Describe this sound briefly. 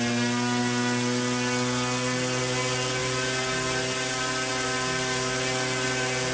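Turnigy G-46 electric brushless outrunner motor spinning a propeller under power: a steady, loud hum and whine whose pitch shifts slightly a couple of times.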